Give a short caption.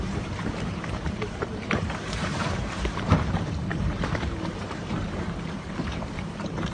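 Wind buffeting the microphone over the steady low hum of a boat's engine, with water splashing against the hull and a few scattered knocks.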